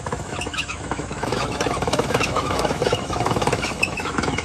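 Hand-cranked ice cream churn being turned: the rusty metal gear head clatters in a fast, uneven rattle as the canister spins in its packing of ice and salt, getting louder about one and a half seconds in.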